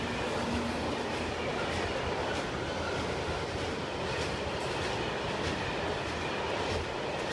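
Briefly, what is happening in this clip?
Freight train of tank wagons rolling past, with a steady loud rumble and repeated clickety-clack of wheels over the rail joints.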